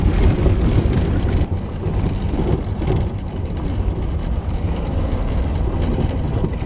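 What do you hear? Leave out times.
Jeep crawling over a rough, rocky dirt trail: a steady low rumble of engine and drivetrain, broken by frequent short knocks and rattles from the bouncing vehicle.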